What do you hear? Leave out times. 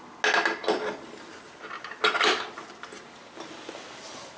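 A glass 300B power tube being handled and pushed into its socket on a tube amplifier.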